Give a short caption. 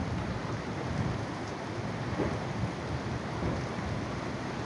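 Heavy cyclone rain pouring steadily onto flooded ground and trees, with a dense low rumble underneath.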